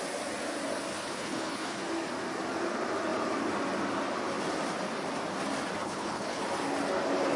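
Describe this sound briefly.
Renfe passenger train passing close at speed: a steady rush of wheels on rail and air.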